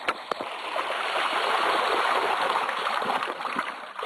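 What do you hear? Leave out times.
A mountain bike riding into water.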